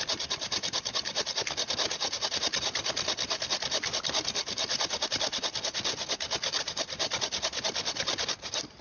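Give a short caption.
Hand pruning saw cutting through a thick tree branch with fast back-and-forth strokes.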